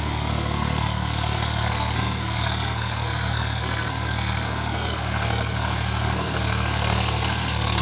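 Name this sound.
tractor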